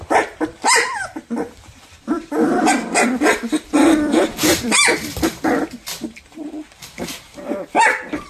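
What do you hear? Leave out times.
Young Vizsla puppies, about two and a half weeks old, making a long run of small whines and squeaks.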